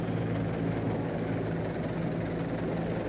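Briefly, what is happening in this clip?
Rescue helicopter hovering low overhead, its rotor and engines running as a loud, steady drone with a thin high whine above it.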